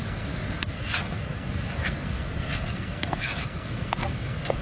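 A spoon stirring chili in a camp cooking pot, scraping and clicking against the pot several times, over a steady low rumble.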